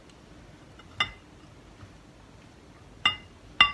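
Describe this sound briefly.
A metal spoon clinking against a small glass bowl while scooping chopped nuts: four short, ringing clinks.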